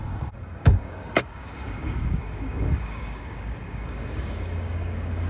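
Two sharp clicks about half a second apart as the hood latch of a Jeep Grand Cherokee L is released and the hood is raised, over a low steady rumble.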